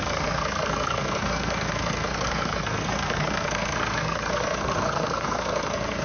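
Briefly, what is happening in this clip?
Mercedes T1N Sprinter diesel engine idling with the air conditioning running.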